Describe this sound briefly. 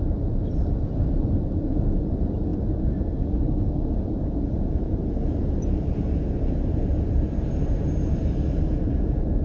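Steady low road and engine rumble of a vehicle driving at motorway speed, heard from inside the cabin.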